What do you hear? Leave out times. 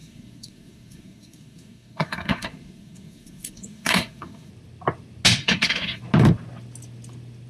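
Small metal craft pieces clicking and knocking against a tabletop and tin as they are handled: a scattering of sharp clicks and taps spread unevenly.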